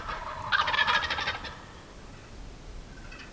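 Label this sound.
turkey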